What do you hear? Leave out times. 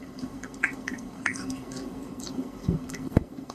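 A Minuet kitten (Munchkin × Persian) chewing food at its bowl, close up: many small, irregular clicks of chewing over a steady low hum.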